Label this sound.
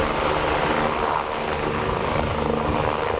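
helicopter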